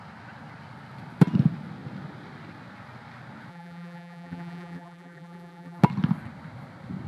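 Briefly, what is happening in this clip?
A goalkeeper volleying footballs out of his hands.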